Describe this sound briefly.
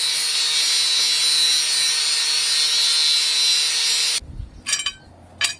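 Handheld angle grinder spinning up with a rising whine.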